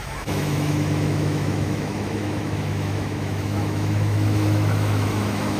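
Speedboat engine running steadily at speed, a constant drone over the rush of water and wind. It starts abruptly about half a second in and cuts off just before the end.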